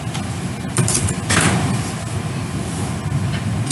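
A few faint computer keyboard keystrokes: a quick cluster about a second in, a louder one just after, and another pair near the end.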